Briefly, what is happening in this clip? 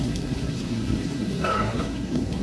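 Wind rushing over a bike-mounted action camera's microphone while riding a mountain bike through heavy rain, with tyres running on the wet track and raindrops ticking on the camera housing.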